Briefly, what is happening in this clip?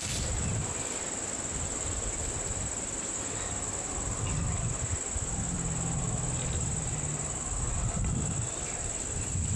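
Insects droning steadily on one high pitch.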